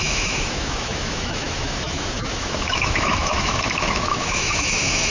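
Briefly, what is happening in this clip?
Scuba breathing heard underwater through a regulator: a hiss on each inhale alternating with a rush of exhaled bubbles, three slow, even breaths, faint.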